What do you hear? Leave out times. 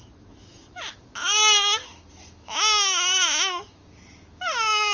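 Infant fussing: the tail of a loud cry.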